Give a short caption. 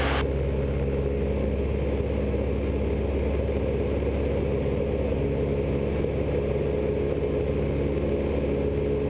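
Robin DR400 light aircraft's piston engine and propeller droning steadily in flight, heard inside the cockpit.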